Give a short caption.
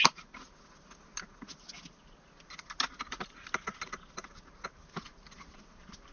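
Small screwdriver and screws clicking and ticking against a metal laser-module cover as the screws are started and nipped up, with small parts handled on a table.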